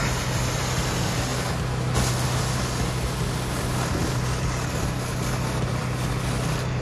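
Suction hose inlet slurping water and air off a shallow puddle with a steady noisy rush, which grows stronger about two seconds in, over the constant hum of the Honda engine driving a Masport rotary vane vacuum pump.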